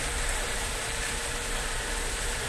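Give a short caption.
Pink salmon head pieces sizzling steadily in hot oil in a pan as they fry.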